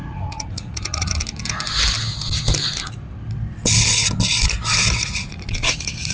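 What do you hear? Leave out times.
Scraping, rustling noise from a body-worn microphone rubbing on clothing during a heavy set of cable tricep pushdowns. It comes in irregular bursts.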